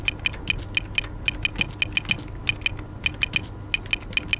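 Computer keyboard typing a line of text: quick, uneven keystrokes, about five a second.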